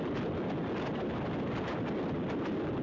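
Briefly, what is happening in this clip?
Loud, steady rush of wind over the microphone from the speed of a bicycle descent, with constant gusty buffeting.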